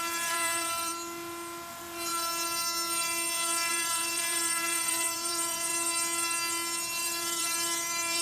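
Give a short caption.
A table-mounted router running with a steady high-pitched whine as an oak door-frame board is fed past the cutter to cut the groove for a weather strip.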